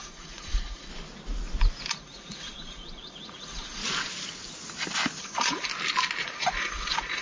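Spinning reel and rod being handled in a canoe: faint scattered clicks, one sharp click a little past the middle as the reel's bail snaps over, then the reel being wound in.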